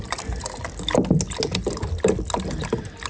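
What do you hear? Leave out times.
Water being poured into an egg incubator's water tray, with irregular splashes and small knocks; it is topped up because the tray ran dry and the humidity inside fell.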